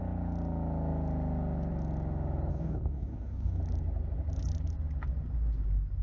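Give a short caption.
Ford 5.0 V8 of a 2015 Mustang GT running through a Corsa Sport catback exhaust while driving, heard from outside the car.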